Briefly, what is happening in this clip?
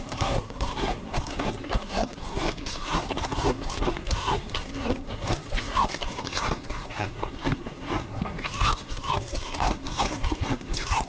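Hard ice being bitten and chewed: a dense, continuous run of sharp cracks and crunches.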